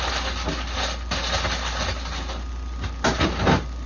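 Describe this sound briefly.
Kitchen refrigerator door being opened and shut, with rustling and a few knocks, over a steady low hum.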